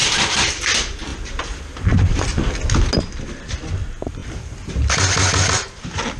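Airsoft guns firing in short bursts of rapid, sharp clicking shots, three bursts about two seconds apart.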